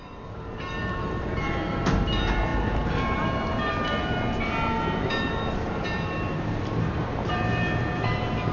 4pm Sunday afternoon, bells, people and traffic. (A little wind noise towards end)